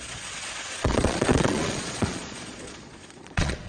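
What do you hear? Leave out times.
Fireworks display.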